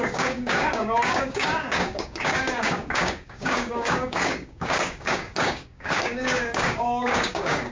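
Hands clapping a steady beat, about three to four claps a second, with a voice over it holding drawn-out notes.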